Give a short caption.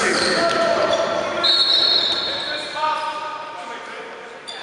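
Basketball being played in a large sports hall: sneakers squeaking on the wooden court, the ball bouncing, and players and onlookers shouting, all echoing in the hall.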